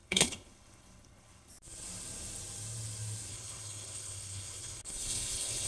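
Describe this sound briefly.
Aluminium pressure cooker being closed: a few metal knocks of the lid.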